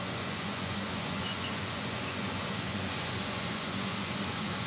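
Direct-fired vapour absorption chiller running with its burner firing: a steady, even noise with a low hum.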